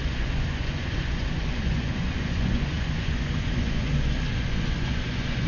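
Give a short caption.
Air conditioner running with a steady low hum, while distant thunder rumbles low several times.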